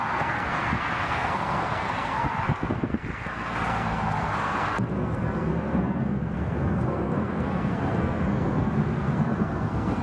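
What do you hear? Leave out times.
Twin-engine jet airliners landing one after another: a steady rush of jet engine noise.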